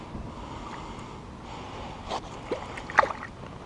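A few short water splashes, the loudest about three seconds in, as a hooked perch is drawn to the bank and taken by hand from the water.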